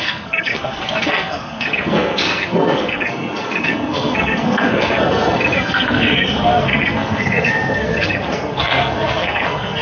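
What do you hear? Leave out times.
Mortar and concrete-block work: a trowel scraping and knocking against blocks and a mortar bucket, in scattered strokes.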